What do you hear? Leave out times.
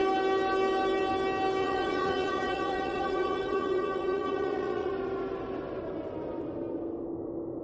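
Civil-defense air-raid siren wailing.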